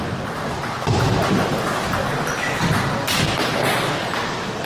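Celluloid-type table tennis balls clicking off paddles, table and floor, ringing in a large hall. A sharp crack about a second in is the loudest, followed by a scatter of lighter, irregular ticks.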